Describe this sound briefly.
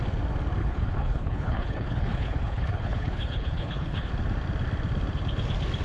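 A vehicle's engine runs steadily with road and wind noise while moving along a wet road.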